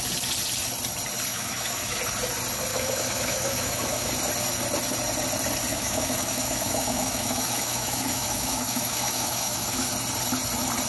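Kitchen faucet running steadily into the sink; partway through, the stream goes into a plastic chick-waterer jar and fills it.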